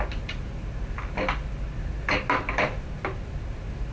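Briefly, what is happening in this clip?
Hand tools and small hard parts clinking and clattering as they are picked up and set down on a step ladder's plastic tray: scattered clicks.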